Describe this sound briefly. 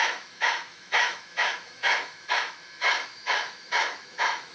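Steam exhaust chuffs played through the small speaker of the ESU LOKSound DCC decoder in an HO scale Canadian Pacific H1B Hudson model as it runs.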